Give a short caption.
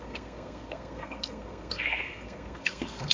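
Close-miked eating of chicken curry and rice by hand: wet chewing, lip smacks and squelching.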